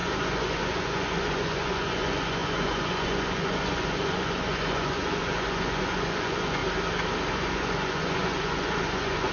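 Steady mechanical hum over an even rushing noise, with no separate scratches or knocks standing out.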